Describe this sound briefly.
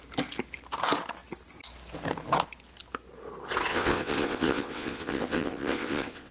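Close-miked wet chewing and lip-smacking of a mouthful of French fries, with many small clicks.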